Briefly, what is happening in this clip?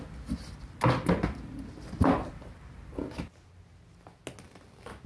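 Cats playing with a small ball: irregular knocks and thumps of the cats bumping a cardboard box and moving on tatami.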